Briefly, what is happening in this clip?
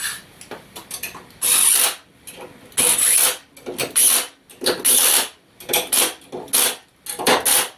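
A few light clicks of small metal parts being handled.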